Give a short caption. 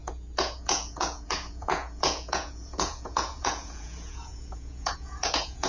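Silicone pop-it fidget toy's bubbles being pressed in by fingers, giving a string of sharp pops.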